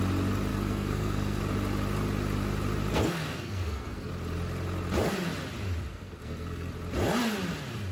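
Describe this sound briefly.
Honda CBR1000RR inline-four with an aftermarket TSR muffler.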